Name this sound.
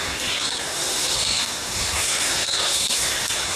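insects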